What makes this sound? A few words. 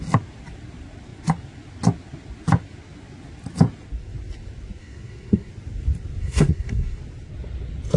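knocks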